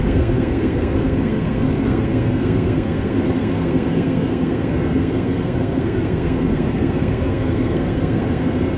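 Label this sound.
car interior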